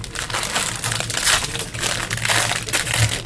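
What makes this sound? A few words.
foil wrapper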